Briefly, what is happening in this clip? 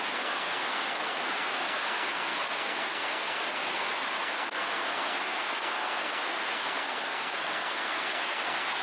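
Rushing water of a river cascade, a steady even rush with no breaks.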